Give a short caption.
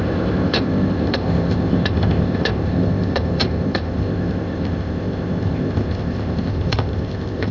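Engine and road noise heard from inside a moving vehicle: a steady low engine drone under tyre noise, with scattered light clicks and rattles.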